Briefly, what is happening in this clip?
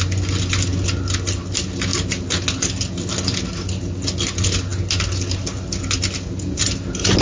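A lock rake and tension wrench scratching and clicking irregularly against the pins of a small brass padlock during raking, with light metal jingling from the handcuffs on the wrists and a few sharper clicks. A steady low hum sits underneath.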